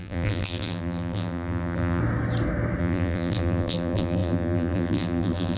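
Small fire of dry twigs crackling, with scattered sharp pops and snaps over a steady low background rush; the loudest snap comes about half a second in, another sharp one near the end.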